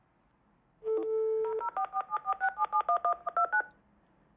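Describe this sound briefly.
Phone dialing a call: two short high beeps.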